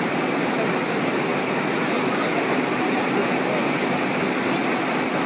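GBOS GB150A 3D dynamic-focus CO2 laser marking machine at work, its fume extraction and air assist making a steady rushing air noise as it engraves. A thin high whine runs along with it and grows louder near the end.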